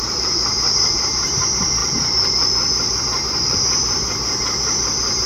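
Steady high-pitched chirring of insects, slightly wavering but unbroken, over a low, even rumble.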